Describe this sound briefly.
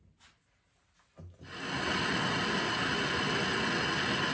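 Handheld gas torch flame hissing steadily while heating a copper pipe joint for sweating with solder.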